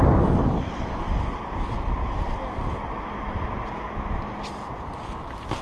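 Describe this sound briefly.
Motor traffic running, with engine drones that slowly rise and fall.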